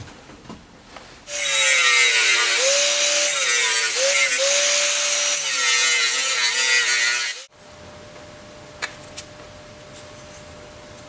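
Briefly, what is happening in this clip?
Drill press driving a hole saw through a steel plate.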